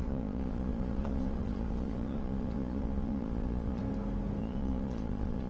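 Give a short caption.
Class 158 diesel multiple unit's underfloor diesel engine idling while the train stands at a platform, heard from inside the carriage: a steady low hum with a fixed drone, and a few faint clicks.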